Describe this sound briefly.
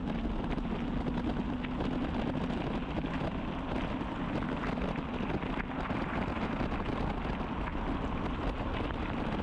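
Steady wind rumble on the microphone of a bicycle riding along a rail trail, with a fine crackle of the tyres rolling over the trail surface.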